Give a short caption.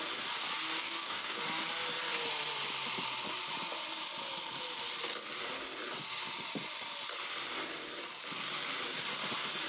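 Sliding miter saw motor spinning up with a rising whine several times, its blade cutting into a laminated wooden block, and winding down between cuts as a series of shallow kerfs is made to form a notch.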